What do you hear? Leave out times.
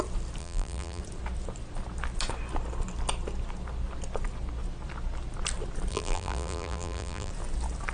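A person chewing and slurping cold noodles dressed in a spicy sauce, with wet mouth sounds and a few sharp clicks.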